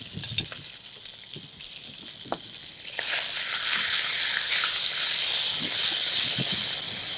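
Egyptian sausage (sogo' baladi) sizzling as it sears in a frying pan over high heat. It is stirred with a spatula, with a few knocks against the pan, and the sizzle grows much louder about two and a half seconds in and drops back just before the end.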